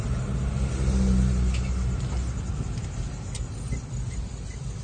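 Car engine and road rumble heard from inside the cabin while driving, swelling briefly as the car speeds up about a second in. A faint, regular ticking runs through the second half.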